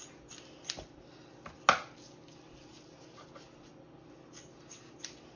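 Raw whole chicken being pulled apart and cut with a knife over a bowl: scattered light clicks, with two sharper knocks about one and two seconds in.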